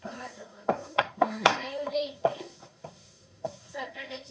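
Wooden rolling pin working chapati dough on a wooden board, with several sharp wooden knocks and taps as the pin strikes and is set against the board.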